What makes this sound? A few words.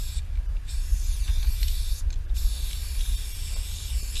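spray can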